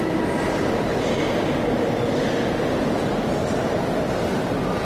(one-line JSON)
{"title": "paris, notre dame, inside church", "date": "2009-12-12 12:23:00", "description": "Interior Atmosphere in the Nave of Notre Dame in the early afternoon - the church reverbance echoing the steps and talks of the tourist visitor inavsion\ninternational cityscapes - social ambiences and topographic field recordings", "latitude": "48.85", "longitude": "2.35", "altitude": "46", "timezone": "Europe/Berlin"}